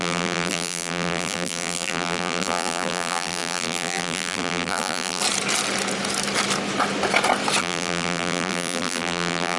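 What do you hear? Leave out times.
Hands unpacking a cardboard box: bubble wrap and plastic packaging crinkling and rustling in irregular bursts, with cardboard scraping and rubbing. A steady low hum runs underneath.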